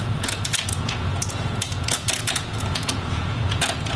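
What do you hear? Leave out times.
Small Phillips screwdriver backing out the tiny hinge screws of a laptop display, with a close run of clicks and small metal parts clinking on the table.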